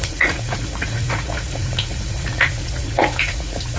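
Breaded bread sandwiches shallow-frying in oil in a pan over low heat: a quiet background broken by a handful of sharp crackles and clicks, the loudest about three seconds in.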